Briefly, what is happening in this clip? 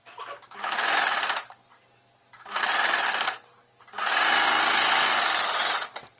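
Electric home sewing machine stitching in short stop-start runs.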